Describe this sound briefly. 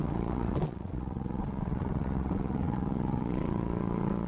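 Off-road motorcycle engine running under load on a rocky climb, its pitch rising and falling with the throttle.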